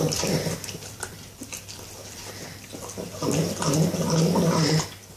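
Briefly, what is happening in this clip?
Norwich Terrier gnawing and chewing a bone.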